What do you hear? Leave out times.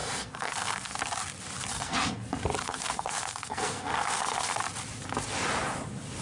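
Dry sand-and-cement powder crumbled and rubbed between hands, a gritty crunching with many fine crackles as grains and lumps break and pour.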